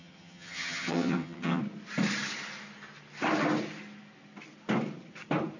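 Sheet-metal cover panel of a small combine harvester being handled: metal sliding and scraping for a couple of seconds, then a heavy clunk and two sharper metallic knocks.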